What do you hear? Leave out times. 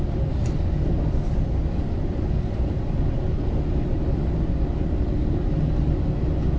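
Steady low rumble of a large car ferry under way, heard from inside the ship.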